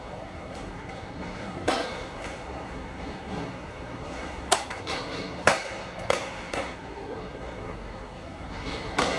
Zuoying District - Batting Cages
Batting Cages, Sony ECM-MS907, Sony Hi-MD MZ-RH1
左營區 (Zuoying), 高雄市 (Kaohsiung City), 中華民國, 25 February, 18:15